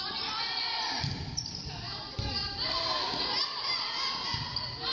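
Girls' volleyball match in a gymnasium: overlapping voices of players and spectators calling and cheering, echoing in the hall, with a few dull thumps of the ball being hit or striking the floor.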